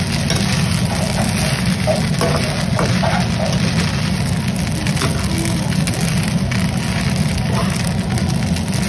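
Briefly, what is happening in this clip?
Bihon rice noodles and vegetables sizzling in a nonstick frying pan as a spatula tosses and scrapes them, with scattered sharp clicks of the spatula against the pan over a steady low hum.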